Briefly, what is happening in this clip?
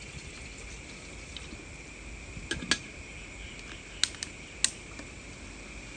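Steady high-pitched chirring of forest insects at dusk, with scattered sharp clicks and knocks from the campfire and from sticks and a kettle being handled beside it.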